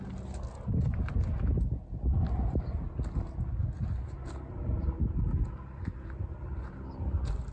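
Footsteps on a gravel lot, irregular crunches and knocks over a low rumble of handling noise on a handheld phone's microphone.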